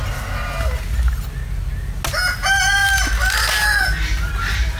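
A rooster crows once, about a second and a half long, a little past the middle. Just before it, a machete chops into a green coconut's husk with a single sharp knock.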